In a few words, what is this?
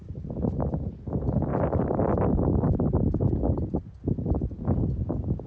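microphone noise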